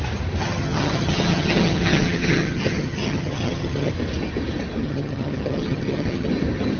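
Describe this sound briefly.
Freight cars of a CSX train rolling past at trackside: a steady loud rumble with the clickety-clack of wheels over the rail.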